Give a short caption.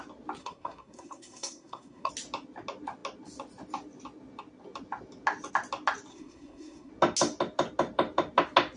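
Spatula stirring thick batter in a glass measuring cup, clicking and scraping against the glass in quick runs of strokes.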